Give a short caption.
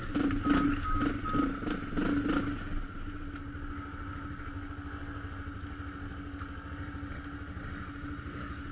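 Quad bike (ATV) engine idling with a steady hum.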